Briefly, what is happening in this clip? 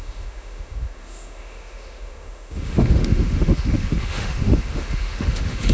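Truck-mounted aerial lift at work: its motor running with a steady hum, under irregular low rumbles.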